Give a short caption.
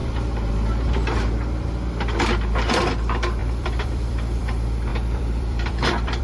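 JCB 3DX backhoe loader's diesel engine running steadily as its backhoe bucket digs wet mud.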